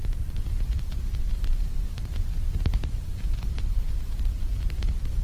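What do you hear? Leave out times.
Steady white-noise track: a low rumble under a thin hiss, flecked with small crackles.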